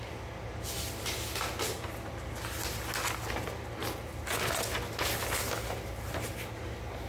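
Sheet of paper rustling as it is handled and held up, in irregular bursts, loudest about four and a half seconds in.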